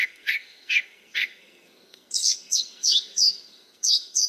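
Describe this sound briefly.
Birdsong: a steady run of chirps, rapid trills and short downward-sliding whistles, one phrase after another with brief pauses between them.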